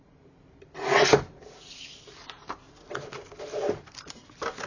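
Sliding-blade paper trimmer making one quick cut through patterned scrapbook paper about a second in. Then the paper rustles and slides over the trimmer's base as it is handled.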